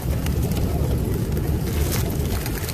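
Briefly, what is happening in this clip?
A close flock of feral rock pigeons feeding: low cooing, with scattered sharp taps of beaks pecking grain off the ground and brief flutters of wings.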